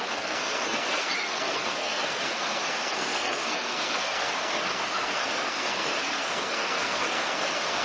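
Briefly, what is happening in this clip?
Wave pool in full swing: a steady rushing of breaking, churning water.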